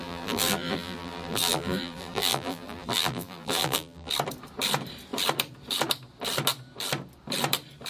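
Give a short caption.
Ratchet wrench clicking in quick runs, with short pauses, as the floor bolts of a metal seat frame in a van are turned.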